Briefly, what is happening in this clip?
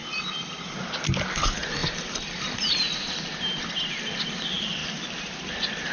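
Wild birds chirping and singing, with quick trills and short falling whistles throughout.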